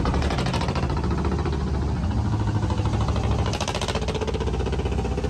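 Engine of a wooden river boat running loud and steady, with a rapid, even beat.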